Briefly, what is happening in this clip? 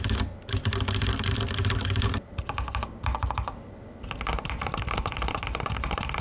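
Typing on a Ducky One 2 Mini mechanical keyboard with Cherry MX Red linear switches.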